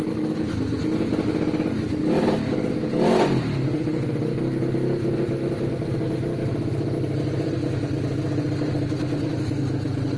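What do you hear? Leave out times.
Yamaha Mio scooter's engine running steadily.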